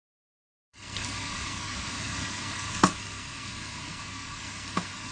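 Shrimp and herbs sizzling as they stir-fry in a wok, over a steady low hum, with two sharp knocks of a utensil against the pan, the louder about two and a half seconds in.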